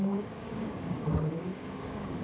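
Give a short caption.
Two-stroke Johnson outboard motor on a small speedboat.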